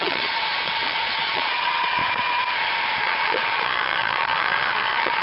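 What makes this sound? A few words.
hair dryer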